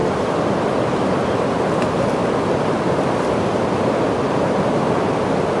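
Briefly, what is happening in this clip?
River rapids rushing.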